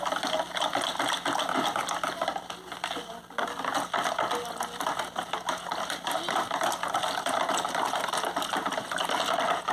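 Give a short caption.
Wire whisk beating a thin batter in a bowl.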